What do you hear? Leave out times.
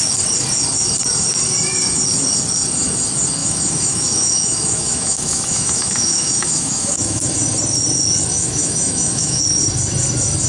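Night insects, crickets, trilling in a steady high-pitched pulsing chorus.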